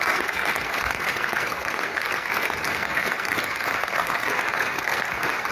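Audience applauding steadily, many hands clapping in a dense, continuous patter.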